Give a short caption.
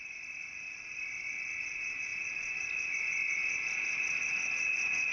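Insect chorus at dusk: a steady high-pitched trill with a faint regular pulse, fading in and growing louder throughout.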